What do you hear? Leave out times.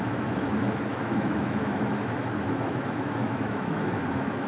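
Cabin noise inside a Toronto Rocket subway car running through a tunnel: a steady, loud rumble and rush from the wheels and rails.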